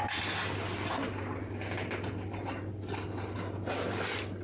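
Light rustling and crinkling of a paper leaflet and a potato-chip canister being handled, with a couple of sharp clicks at the start and a longer rustle about three and a half seconds in.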